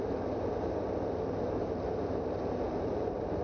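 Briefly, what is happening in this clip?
CSA PS28 Cruiser's Rotax 912 flat-four engine and propeller running steadily in cruise flight, heard inside the cockpit as an even drone with airflow noise.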